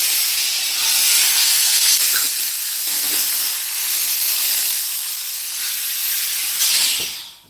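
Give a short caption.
Compressed air hissing steadily from a Quik-Shot pneumatic inversion unit while it drives a calibration tube into a cured-in-place pipe liner.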